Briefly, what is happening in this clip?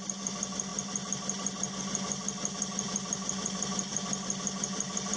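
Ford eight-cylinder gas engine of a Grimmer Schmidt 125 towable air compressor running steadily, with a fast, regular light ticking over its hum.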